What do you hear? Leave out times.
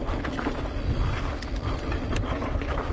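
Wind buffeting the microphone of a camera on a mountain bike riding a dirt trail, mixed with tyre roll and rattles of the bike over bumps.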